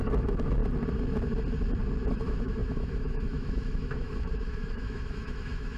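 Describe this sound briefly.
Deep rumble of the Antares rocket's two first-stage RD-181 kerosene engines, heard from beside the launch pad and fading steadily as the rocket climbs away.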